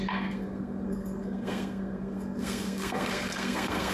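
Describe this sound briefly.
Small bottle-brush Christmas trees being handled and set down on a wooden board: faint rustles and light clicks.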